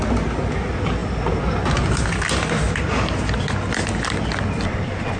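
Light clicks and crinkles of a plastic spice packet being handled and tipped over a steel bowl of peeled pointed gourd, loudest about four seconds in, over a faint low hum.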